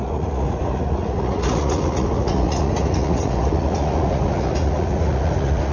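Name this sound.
freight train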